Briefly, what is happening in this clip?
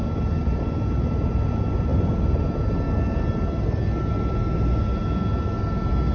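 Helicopter's turbine engine and rotor running steadily, heard from inside the cabin: a steady low rumble with a thin, high whine over it.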